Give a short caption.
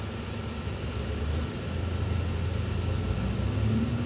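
Inside a Heuliez GX327 Hybrid city bus: a steady hum with a thin high tone while the bus stands nearly still.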